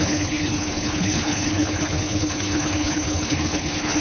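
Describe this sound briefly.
Wheat roasting machine running steadily: a motor hum with a steady tone under a dense rushing noise of roasted wheat grains tumbling through its rotating wire-mesh drum.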